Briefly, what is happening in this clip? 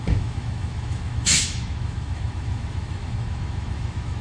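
Amtrak Downeaster passenger train standing with its P42DC diesel locomotive idling: a steady low rumble.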